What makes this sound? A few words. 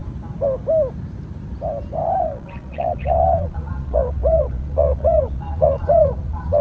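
dove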